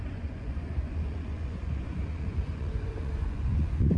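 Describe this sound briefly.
A car driving past on a street.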